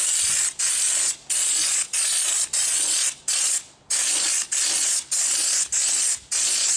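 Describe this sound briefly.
Air-powered schutz-type spray gun spraying U-POL Raptor bedliner, a hiss of compressed air and coating switched on and off by the trigger in quick short bursts.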